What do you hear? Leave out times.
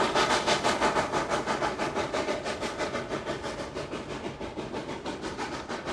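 Narrow-gauge steam locomotive working hard upgrade, its exhaust chuffing in a steady rapid beat.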